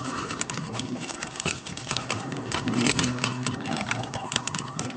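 Plastic zip-top bag holding fish fillets in hot sauce crinkling and rustling as it is handled, in many small irregular crackles.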